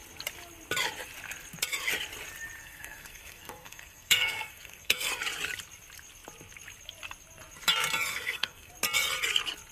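Steel spoon stirring and scraping chicken curry in a metal pan, with a faint sizzle of the chicken and masala cooking. The scrapes come in irregular strokes a second or two apart and are loudest near the end.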